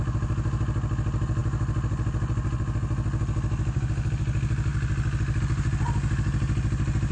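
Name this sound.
motorcycle exhaust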